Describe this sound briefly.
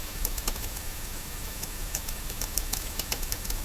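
Computer keyboard being typed on: a quick, irregular run of key clicks.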